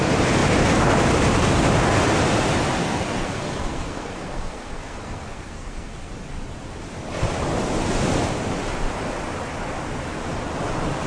Sound of the waves, Very hot weather, Small port
Zoom H6 XY
馬祖列島 (Lienchiang), 福建省 (Fujian), Mainland - Taiwan Border, 13 October